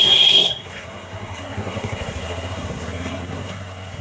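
A vehicle horn sounds for about a second at the start, then a motorcycle engine runs with a low, even putter that fades near the end.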